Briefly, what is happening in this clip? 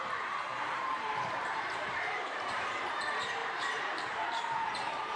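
Live basketball game sound in a gym: a crowd of spectators shouting and cheering over the players, with a ball bouncing on the hardwood court.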